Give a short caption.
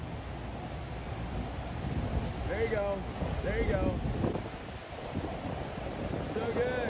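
Steady rush of water pouring up a FlowRider wave simulator.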